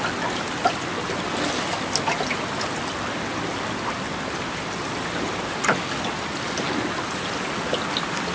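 A fast-flowing river rushing steadily, with small splashes and gurgles of water now and then.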